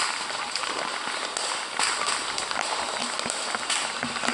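Fireworks going off: sharp bangs and cracks at irregular intervals, over a steady hiss. The bangs come closer together in the second half.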